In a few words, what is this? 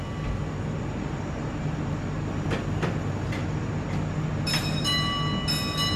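train horn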